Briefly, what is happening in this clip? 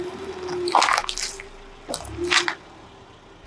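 A car tyre rolls over and crushes thin plastic food tubs: sharp plastic cracks and wet, squelching food.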